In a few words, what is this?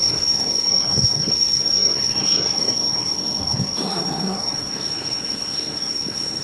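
insect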